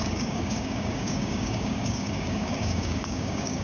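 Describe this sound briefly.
Wire whisk stirring thick cake batter in a mixing bowl, with light, irregular clicking over a steady low hum.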